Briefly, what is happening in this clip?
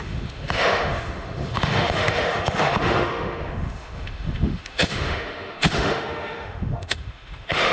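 Shotgun shots on a driven pheasant shoot, about a dozen at irregular intervals, some near and some further down the line, each trailing off in an echo.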